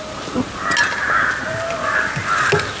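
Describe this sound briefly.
Birds calling repeatedly.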